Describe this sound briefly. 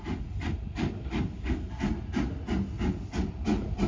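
Steam locomotive working towards and past the listener, its exhaust beating in a steady run of rapid chuffs that grow louder as it nears.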